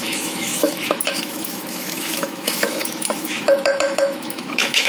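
A spoon stirring raw minced mutton, onion and tomato in a metal pressure cooker pot: irregular scraping and clinking as it knocks against the pot.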